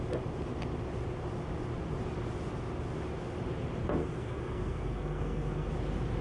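Steady low drone of a fishing boat's diesel engine, with low rumble on the microphone growing from about halfway through. A single short sharp knock cuts through about four seconds in.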